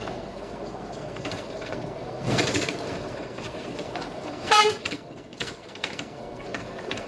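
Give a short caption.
Scania K320IA bus running at speed, heard from the driver's cab: steady engine and road noise with frequent interior rattles.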